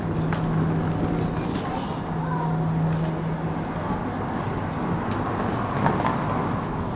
Whitehorse Rd, Balwyn VIC, Australia - Exit train, cross road
exiting 109 tram and cross the road in balwyn